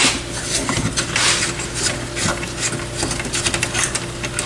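Light, scattered clicks and small rattles of hands working at the back of a Pioneer SX-6000 receiver, at its line voltage selector and mains fuse holder, over a faint steady hum.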